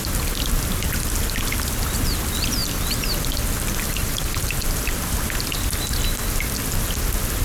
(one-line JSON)
{"title": "Picos de Urbion, Soria, Spain - Picos de Urbion - paisagem sonora", "date": "2013-05-16 00:58:00", "description": "Uma paisagem sonora de Picos de Urbion, junto ao nascimento do rio Douro. Mapa Sonoro do rio Douro. A soundscape from Picos de Urbion, next to the source of the Douro river. Douro river Sound Map.", "latitude": "42.00", "longitude": "-2.89", "altitude": "1901", "timezone": "Europe/Madrid"}